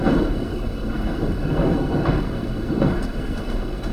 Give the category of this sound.
Soundscapes > Indoors